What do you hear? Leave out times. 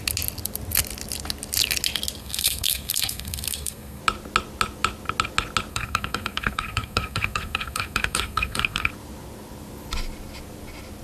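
A miniature whisk clinking rhythmically against a small ceramic bowl as beaten egg is whisked, in two spells with a short pause between.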